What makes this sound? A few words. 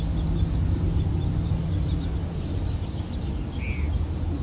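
room tone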